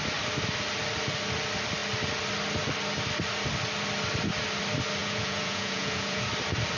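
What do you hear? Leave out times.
Electric fan running steadily with a low hum, overlaid by small scattered clicks and taps from handling a powder compact and makeup brush.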